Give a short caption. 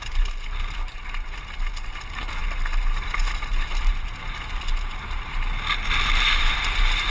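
Mountain bike rattling and crunching over a loose, rocky dirt trail, with wind rumbling on a helmet-mounted camera's microphone.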